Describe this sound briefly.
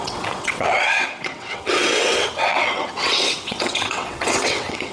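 Close-miked eating sounds: chewing, sucking and wet lip-smacking on soft, gelatinous braised beef trotter, with chopsticks clicking against a porcelain bowl.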